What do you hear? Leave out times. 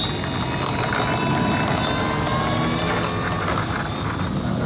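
Electric motor and propeller of an OMP Super Decathlon RC plane whining at takeoff power, the pitch rising slowly as the plane accelerates down the runway.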